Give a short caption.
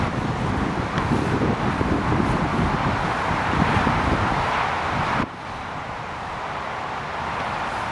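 Wind rumbling on the microphone over a steady outdoor hiss, with no speech.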